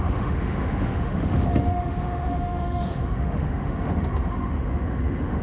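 Train running, heard from inside the carriage: a steady low rumble with a faint steady whine in the first half.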